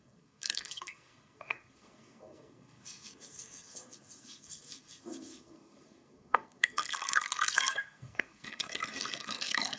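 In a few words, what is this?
pouring liquid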